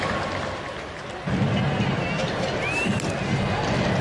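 Ballpark crowd murmur, dipping briefly and swelling again, with a short rising whistle and then a single sharp crack at home plate about three seconds in as a pitch arrives.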